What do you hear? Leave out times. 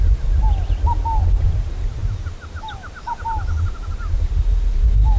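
Wild birds calling in dry scrubland.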